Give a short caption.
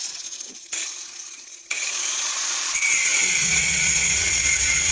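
Angle grinder with a thin cut-off disc running at speed and cutting into the rusted steel neck of an old shovel.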